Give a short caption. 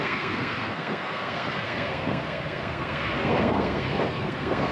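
Jet engines of a four-engine Airbus A380 airliner running as it rolls along the runway: a steady jet noise with a faint high whine.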